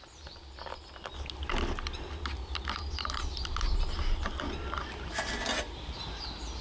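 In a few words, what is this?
birds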